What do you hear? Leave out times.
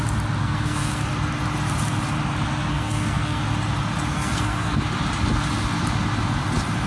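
Claas Lexion 570+ combine harvester running steadily while cutting spring barley with its Vario 750 header: an even engine and threshing drone with a constant hum tone through it.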